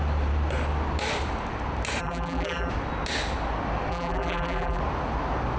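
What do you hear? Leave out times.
A hammer strikes a porcelain sink, chipping the ceramic with sharp, irregular knocks.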